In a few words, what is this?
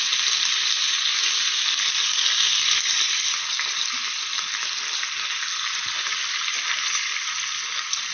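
frying meat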